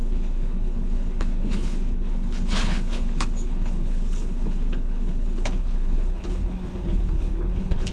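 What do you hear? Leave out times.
MAN Lion's City city bus's diesel engine idling steadily with a low hum, heard from the driver's cab.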